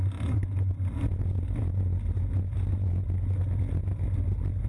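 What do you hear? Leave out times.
Steady low rumble of road vibration and wind on a bicycle's seat-post-mounted GoPro Hero 2 in its housing while riding.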